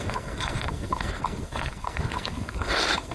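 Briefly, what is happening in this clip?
Crunching, clicking steps on the trail.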